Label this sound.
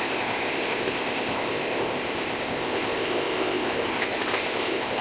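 surf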